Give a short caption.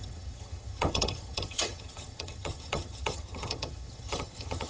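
Paintbrush tapping and scrubbing on a plastic watercolour palette: a scatter of light clicks and taps.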